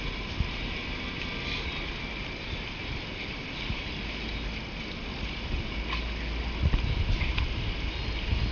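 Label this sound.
boat engine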